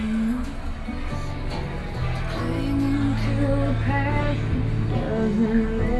Chongqing N. Rd., Datong Dist. - walking on the Road
walking on the Road, Through a variety of different shops
Please turn up the volume a little
Binaural recordings, Sony PCM D100 + Soundman OKM II